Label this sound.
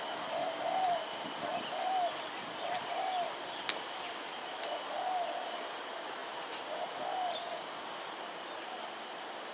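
bird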